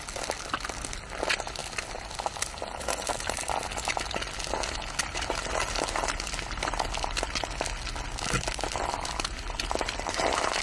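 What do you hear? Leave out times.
Eggs frying in hot oil in a black iron frying pan on a portable gas stove: a steady sizzle full of small spitting crackles.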